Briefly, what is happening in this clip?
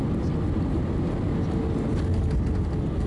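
Airbus A320-family airliner on final approach just above the runway, heard from inside the cabin: a steady, loud, deep rumble of engines and rushing air.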